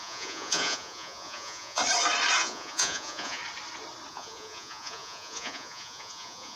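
Perforated metal spatula stirring vegetables in a metal kadai, clinking against the pan three times about a second apart, with a short scrape after the second clink.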